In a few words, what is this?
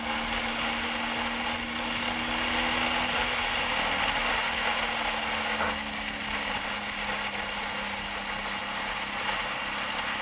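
motorcycle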